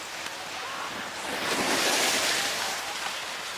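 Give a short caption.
Outdoor snow-slope ambience: distant voices of people.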